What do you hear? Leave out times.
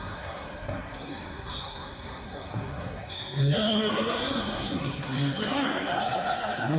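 Basketball being dribbled on a hardwood gym floor during play, with players' and spectators' voices echoing in the hall.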